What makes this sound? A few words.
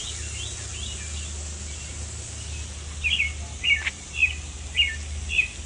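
bird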